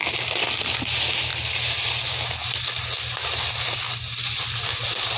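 Plastic shopping bag rustling and crinkling as items are rummaged out of it, with a few light ticks from handling.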